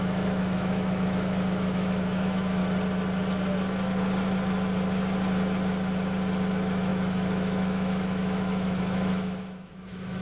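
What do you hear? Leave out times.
Car engine idling with a steady low hum, close at ground level by the wheel, with a few sharp cracks and crunches as things are crushed under the tyre.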